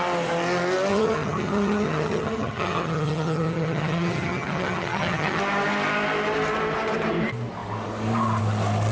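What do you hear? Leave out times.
Rally car engines revving hard.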